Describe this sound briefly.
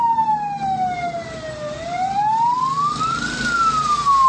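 Ambulance siren in a slow wail.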